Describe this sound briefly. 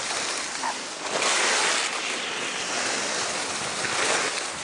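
Skis scraping over hard, icy piste snow in repeated swelling surges, with wind rushing over the action camera's microphone.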